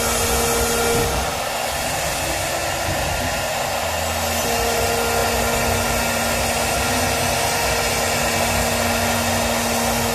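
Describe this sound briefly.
CNC router's HSD electrospindle running at high speed while its bit carves grooves into a wood panel: a steady whine and hiss, with the high cutting noise swelling and easing as the head moves along the pattern.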